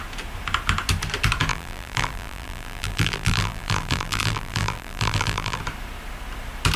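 Typing on a computer keyboard: irregular keystroke clicks in quick runs with short pauses, as a shell command is entered in a terminal.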